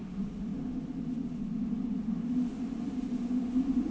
Soundscapes > Nature
Singing electricity cables #2
Intense wind rushing through electricity cables, high up on wooden electricity poles, along with some rustling of leaves from nearby trees, creates an eerie, otherworldly effect. The resulting sound, with its many overtones and varying intensity, brings to mind deserted, misty, haunted landscapes.